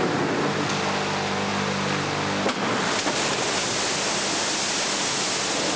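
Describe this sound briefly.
Water crashing down onto a full-size U-boat conning tower mock-up from overhead tanks, with studio wind machines blowing spray: a loud, steady rushing and pelting of water.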